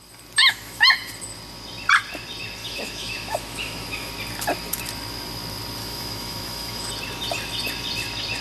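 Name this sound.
puppy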